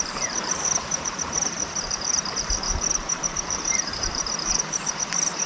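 Crickets chirping in rapid, even pulses, a high trill, with a second chirping at a slightly lower pitch joining about halfway through, over a steady hiss of flowing water.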